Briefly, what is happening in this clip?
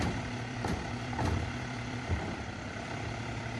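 Mack LEU garbage truck with a Labrie Helping Hand automated side-loader running at the curb: a steady diesel hum and a steady whine as the arm works a cart. Several short, sharp hisses of air come through.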